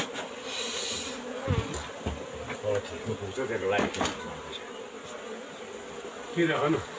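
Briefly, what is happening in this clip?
Steady buzzing of a disturbed colony of Indian hill honey bees (Apis cerana indica) as their comb is pulled from a wall cavity, with a few sharp knocks and scrapes from the comb and wall being handled.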